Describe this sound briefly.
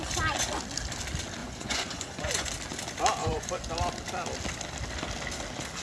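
Child's bicycle with training wheels rolling over asphalt.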